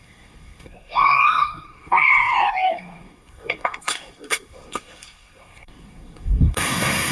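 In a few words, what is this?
child voice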